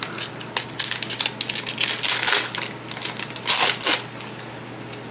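Foil trading-card pack wrapper being peeled open and crinkled by hand: scattered small clicks and rustles, with louder crinkles about two and a half and four seconds in.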